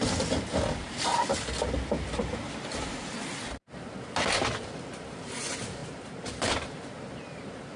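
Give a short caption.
Hand work with wood.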